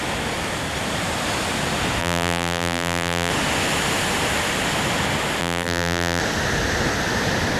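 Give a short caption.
Heavy surf breaking on a rocky shore: a continuous wash of crashing waves and churning, foaming water.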